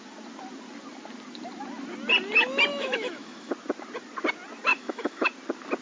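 Common pochard calling: a brief group of loud calls about two and a half seconds in, one with a rising-then-falling note, followed by a run of about a dozen short, sharp notes.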